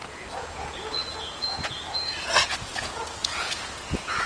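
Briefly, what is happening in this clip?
Young male Belgian Malinois barking in agitation during bite work.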